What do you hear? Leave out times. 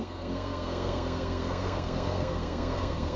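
Dirt bike engine riding along.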